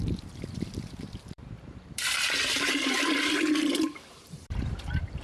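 Water poured from a clay pot, splashing softly over hands and onto the ground. About two seconds in, a much louder stream of water pours into the mouth of the earthen pot for nearly two seconds, starting and stopping abruptly.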